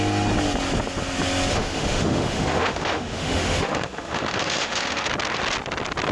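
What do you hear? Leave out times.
A small boat's outboard motor running at speed through choppy water, with wind buffeting the microphone and repeated sharp knocks as the hull slaps the chop.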